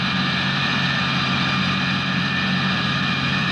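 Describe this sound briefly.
John Deere 8360RT tracked tractor's diesel engine running steadily under heavy load while pulling an eight-furrow plough, with a high whine above the engine's hum.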